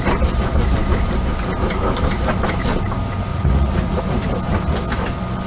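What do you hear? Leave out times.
Soft handling noise as a plastic smoothing tool rolls a soap rope back and forth on plastic wrap: light rubbing and crinkling with scattered small taps and a few dull thumps, over a faint steady hum.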